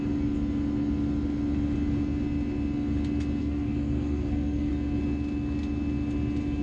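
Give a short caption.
Steady jet-engine drone of an Airbus A321 climbing after takeoff, heard inside the cabin: a constant low rumble with a steady hum running through it.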